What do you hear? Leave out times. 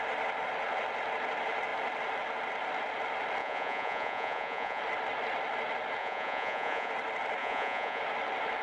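Steady vehicle engine running sound, a constant hum and rush that holds one level with no rise or fall in pitch.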